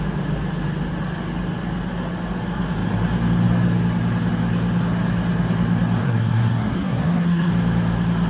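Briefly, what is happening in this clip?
Underfloor diesel engines of a Class 220 Voyager train running with a steady low hum.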